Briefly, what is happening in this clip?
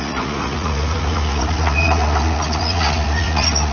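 Komatsu bulldozer's diesel engine running steadily under work.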